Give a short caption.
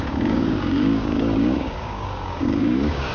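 Enduro motorcycle engines revving in short bursts, the pitch wavering up and down with the throttle over a steady lower engine drone.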